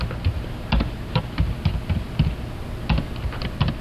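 Handling noise from a cloth flag and plastic flowers being folded and gathered: irregular light clicks and taps, a few a second, with two sharper knocks, about a second in and about three seconds in.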